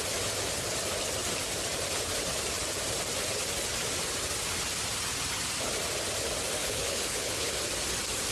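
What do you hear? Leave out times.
Steady rain, a dense even hiss.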